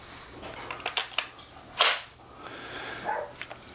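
Makita 18V LXT lithium-ion battery being slid onto a cordless jigsaw: a few light clicks, then one sharp snap about two seconds in as it latches home.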